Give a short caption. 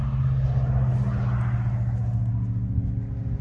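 An engine running steadily.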